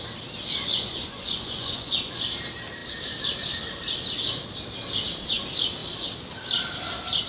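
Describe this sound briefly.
Morning chorus of many small birds chirping at once: a dense, continuous stream of high, quick chirps.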